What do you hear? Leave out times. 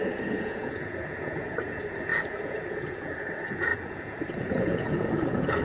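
Scuba diver breathing through a regulator underwater.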